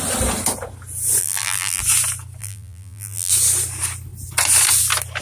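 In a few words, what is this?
rustling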